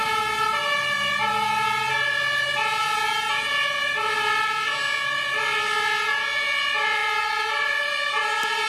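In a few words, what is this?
fire engine siren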